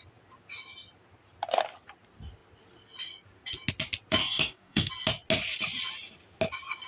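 Miniature hard-plastic toy pots, lids and a frying pan clicking and tapping as they are handled and set down on a tabletop. A quick run of sharp clicks comes in the second half, with a short scrape about five and a half seconds in.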